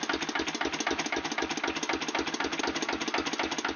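Single-cylinder Lister CS stationary diesel engine running steadily without load. It makes an even, rapid, rhythmic clatter.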